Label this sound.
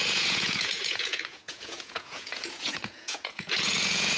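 jackhammer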